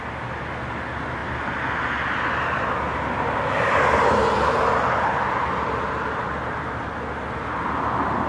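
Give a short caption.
Road traffic: several cars pass one after another, each a swell of tyre and engine noise that rises and fades.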